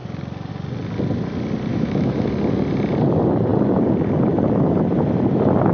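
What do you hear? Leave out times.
Motorcycle engine running at low revs, its even firing pulses audible while the wind dies down.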